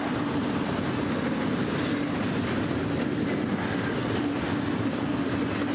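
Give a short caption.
Double-stack intermodal train's well cars rolling past: a loud, steady rumble and clatter of steel wheels on rail, with a steady low hum running through it.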